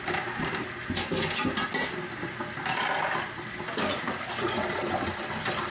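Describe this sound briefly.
Kitchen tap running steadily into a stainless-steel sink during hand dishwashing, with scattered clinks and clatters of cutlery, a frying pan and dishes.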